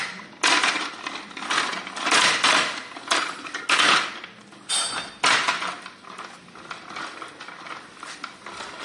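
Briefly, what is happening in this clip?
Hard plastic pull-along toy dog clattering and knocking on a stone floor as it is pulled by its cord.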